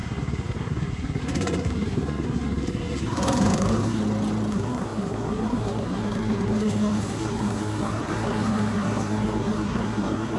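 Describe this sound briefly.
Riding lawn mower engine running loudly.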